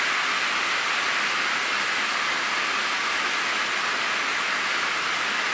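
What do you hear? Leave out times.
Steady hiss of air feeding a kinetic sculpture of latex forms as they slowly inflate and deflate. The hiss is even throughout, bright and airy, with little low end.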